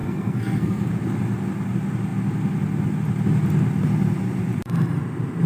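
A car driving, heard as a steady low rumble of engine and road noise, with a brief dip about four and a half seconds in.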